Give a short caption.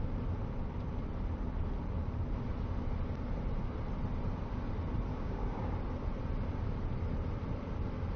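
1965 Chevrolet Corvair on the move: its rear-mounted air-cooled flat-six engine running together with road and tyre noise as a steady, low rumble that holds even throughout.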